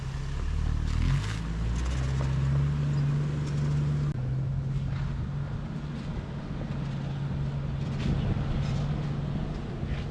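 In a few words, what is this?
4WD engine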